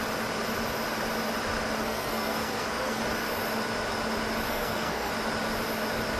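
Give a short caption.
Hugos portable mini air conditioner running with a steady mechanical hum and a higher whine.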